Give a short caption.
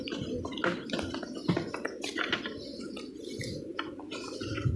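A few light knocks and clicks from handling a plastic bucket and the fittings of a stopped diesel water pump while it is being primed with water, over a faint steady low rumble.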